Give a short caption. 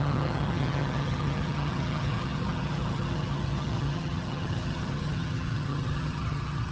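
Small gasoline lawn-equipment engines running steadily: a continuous engine drone.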